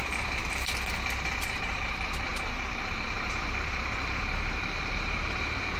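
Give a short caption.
Diesel truck engine idling: a steady low hum, with a faint high whine and a few light clicks.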